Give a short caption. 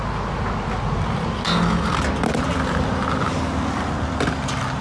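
Aggressive inline skates rolling on concrete.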